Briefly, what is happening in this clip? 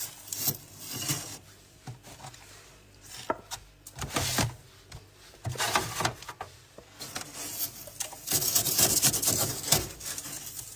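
Thick built-up freezer frost being scraped off the shelves with a hand tool: an irregular run of scraping strokes, some short and some drawn out.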